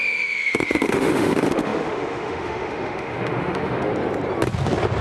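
Fireworks display: a long, high whistle from a whistling firework that slowly falls in pitch, over sharp bangs and dense crackling from the bursting shells. A cluster of bangs comes about a second in and another near the end.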